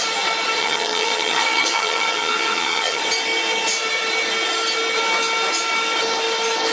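Belt-driven abrasive grinding wheel running with a steady whine and hiss as a steel knife blade is ground against it.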